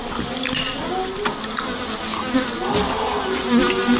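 A flying insect buzzing close by, its pitch wavering up and down as it moves, with a couple of light clicks of cutlery on a plate.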